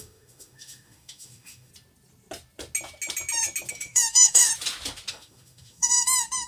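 A puppy biting a rubber squeaky toy: runs of short, quickly repeated high squeaks, the busiest about six seconds in, after a few light knocks of the toy on the floor.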